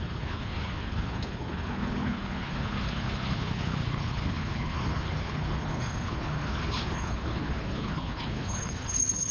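Steady street traffic noise: the engines of passing vehicles. A thin high squeal sounds briefly near the end.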